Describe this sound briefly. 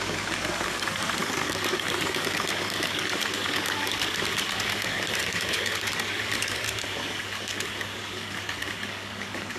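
A model ICE train running past on its track, with the whirr of its small electric motor and a rapid clicking of wheels on the rails. The clicking is densest as the train passes close.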